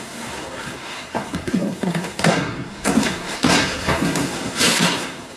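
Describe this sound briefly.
Large corrugated cardboard box being torn open by hand: its flaps are ripped and pulled back, with irregular tearing and thumps of the cardboard.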